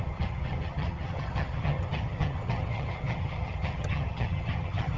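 Outdoor background noise: a steady low rumble with faint, irregular clicks or knocks several times a second.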